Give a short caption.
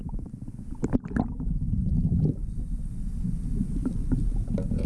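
Scuba diver's exhaled air bubbling out of the regulator underwater, a low rumbling gurgle.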